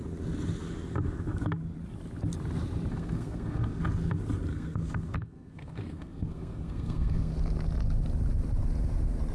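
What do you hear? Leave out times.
A steady low engine drone with a constant hum.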